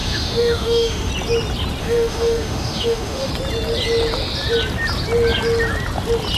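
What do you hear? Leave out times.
Birds chirping in a nature ambience bed.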